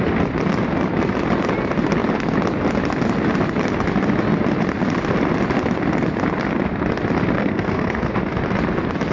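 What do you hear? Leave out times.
Fireworks display going off in a dense, continuous barrage of bangs and crackling, with no break.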